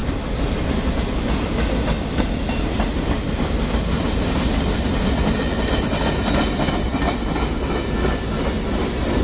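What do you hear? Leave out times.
CSX freight train's cars rolling past steadily: boxcars, covered hoppers and tank cars with their wheels running on the rails. Wind buffets the microphone with a heavy low rumble.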